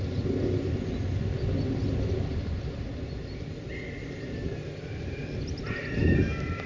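Outdoor ambience: a steady low rumble with birds chirping in short calls over the second half. A brief low swell about six seconds in is the loudest moment.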